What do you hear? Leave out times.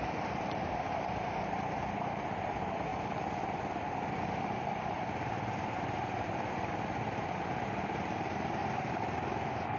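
Steady noise of a motorbike ride through floodwater: engine running, with tyres spraying through water on the road, all blending into one even wash.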